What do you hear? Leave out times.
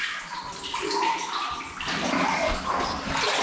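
Water sloshing and splashing around legs wading through a flooded mine adit, in uneven surges.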